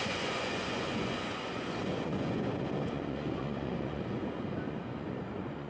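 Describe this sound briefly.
EF64 electric locomotive hauling a freight train of container and tank-container wagons past at speed. A rumble grows as it approaches, with a steady tone as the locomotive draws near.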